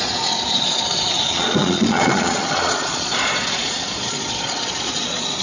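Corn-puff twist snack extruder running steadily: a continuous mechanical whir and fine rattle with a few steady tones, with a brief louder low rumble about one and a half seconds in.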